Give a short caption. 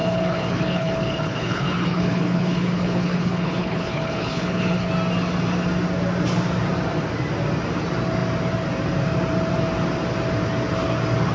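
Steady mechanical drone of the ice hall's cooling and air-handling machinery, a low hum with a thinner higher tone over it that drops out now and then.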